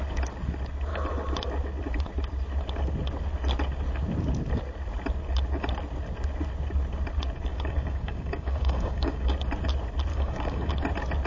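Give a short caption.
A bicycle ridden over a bumpy grass track, giving off irregular clicks and knocks, over a steady low rumble of wind on the microphone.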